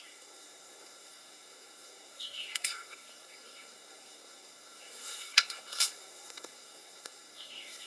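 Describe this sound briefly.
Metal spoon clinking sharply against a metal camping cook pot several times while mushrooms are stirred and handled, with birds chirping on and off in the background.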